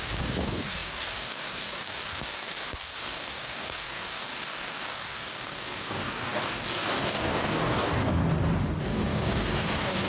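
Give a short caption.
Thunderstorm: heavy rain pouring steadily.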